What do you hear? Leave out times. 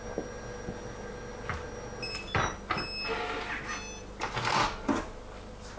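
Moulinex cooking food processor mixing cake batter with a faint steady whine and a few soft clicks.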